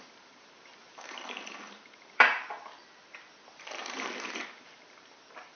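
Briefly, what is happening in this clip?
A sip of whisky being worked around the mouth.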